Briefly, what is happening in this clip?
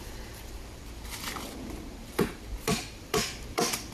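Wood being struck or chopped with a hand tool.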